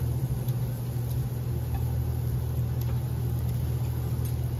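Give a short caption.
Pork sizzling on a tabletop barbecue grill plate over a steady low hum, with a few sharp clicks of metal tongs and scissors against the plate.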